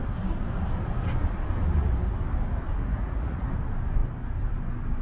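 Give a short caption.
Street traffic noise: cars passing in a steady wash, with a few brief high-pitched sounds within it.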